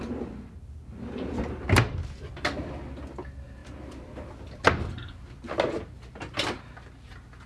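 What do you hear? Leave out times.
Hard plastic kitchenware being handled and set down: four sharp knocks with clatter and rustling between, over a steady low hum.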